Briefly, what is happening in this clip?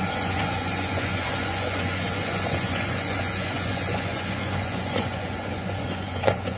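0 gauge model goods train running slowly past on the layout track.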